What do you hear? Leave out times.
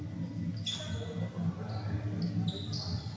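Basketball being dribbled on a hard court floor, repeated bounces, with a few short high squeaks and players' voices on the court.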